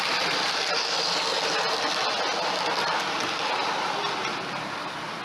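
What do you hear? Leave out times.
Hornby class 110 three-car DMU model running on OO gauge track: a whirring motor and wheels rattling along the rails, with light clicks.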